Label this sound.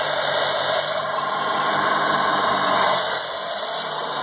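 belt sander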